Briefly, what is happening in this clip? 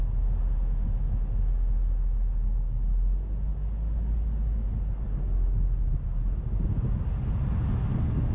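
A car driving on the road: a steady low rumble of tyres and engine.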